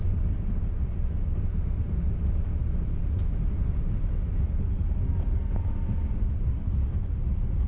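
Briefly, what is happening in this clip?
Passenger-cabin noise of a MAN 18.350 coach running at full speed on a highway: the diesel engine's steady low drone, with tyre and wind noise.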